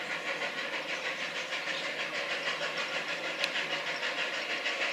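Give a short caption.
Narrow-gauge steam tank locomotive, an NA-class 2-6-2T, working toward the listener with fast, even exhaust chuffs and steam hissing from its cylinder drain cocks. The sound grows steadily louder as it approaches.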